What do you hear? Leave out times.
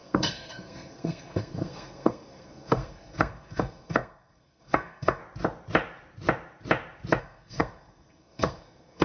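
Kitchen knife slicing napa cabbage on a wooden cutting board, each stroke ending in a crisp knock on the wood.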